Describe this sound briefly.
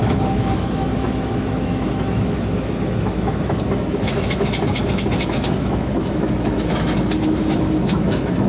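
Excavator's diesel engine running steadily, heard from inside its cab.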